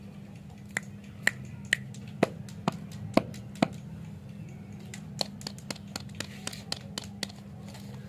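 Sharp finger clicks: about seven spaced roughly half a second apart, then after a short pause a quicker run of about ten. A steady low hum sits underneath.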